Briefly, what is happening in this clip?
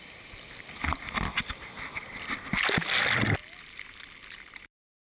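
Ocean surf heard from water level: a steady wash of foaming whitewater.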